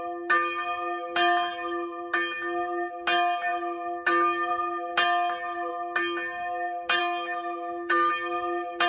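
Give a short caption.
Swinging church bell tuned to d2 (130 kg, cast in 1772 by Carl Jacob Linderberg) ringing to call the congregation to service. A short low rumble comes as it begins to swing.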